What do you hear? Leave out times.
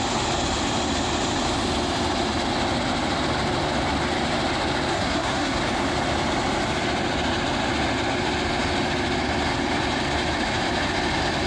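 Matisa C75-2C ballast undercutter at work: heavy machinery running with a steady engine hum.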